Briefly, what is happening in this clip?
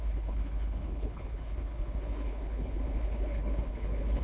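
1940 Ford pickup's 221ci flathead V8 idling steadily.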